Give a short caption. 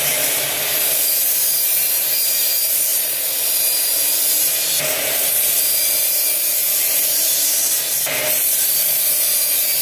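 A few light clicks of wooden chopsticks being laid out by hand.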